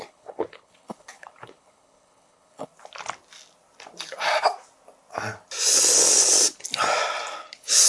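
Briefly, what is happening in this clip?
A person slurping saucy Chapagetti-and-cheese ramen noodles straight from a raised plate.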